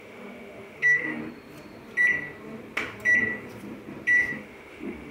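Samsung convection microwave's keypad beeping as its buttons are pressed: four short high beeps about a second apart, with a sharp click between the second and third.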